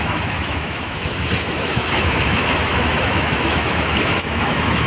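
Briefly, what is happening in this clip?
Sea water washing against a rocky shore in a steady wash, with wind buffeting the microphone.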